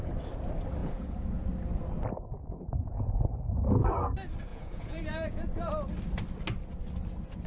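Boat engine running steadily under a rush of wind on the microphone, the sound going duller and quieter for about two seconds in the middle.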